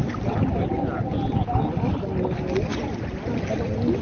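Water sloshing and splashing as several people wade waist-deep through a river, pulling up water hyacinth by hand. Voices of the crew talking and calling are heard in the background.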